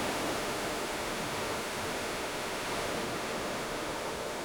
Soundscapes > Nature
Surf recorded from above and pretty near, in the old dock from Mollendo - Peru // Olas reventando, grabadas desde muy cerca, en la plataforma del antiguo muelle de Mollendo, en Peru
El muelle de Mollendo tiene una plataforma desde la cuál la gente suele hacer clavados, las olas pasan por debajo y pude grabarlas desde muy cerca Mollendo's dock has a platform that people use to practice diving. In winter, surf pass down the platform and I could record it from pretty near Recorded with the Zoom H6 with its MidSide microphone.
beach, close, dock, field-record, mid-side, ocean, sea, seagulls, surf, water, waves, winter